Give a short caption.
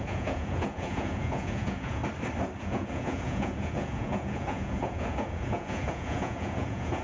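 Coal train hauled by a GEU40 diesel-electric locomotive running along the line, heard from on board: a steady rumble with continuous clattering of the wheels over the rails.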